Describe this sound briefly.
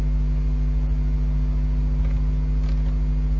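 Steady electrical mains hum with a stack of evenly spaced overtones on the nest-box camera's audio line.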